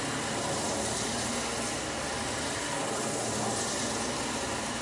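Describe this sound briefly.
Electric wet floor-grinding machine running, its grinding head grinding a stone floor under a water feed.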